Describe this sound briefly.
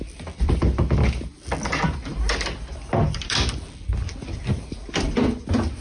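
Footsteps and handling noise as a phone is carried across a carpeted room, with a few sharp knocks and clicks from an interior door being handled.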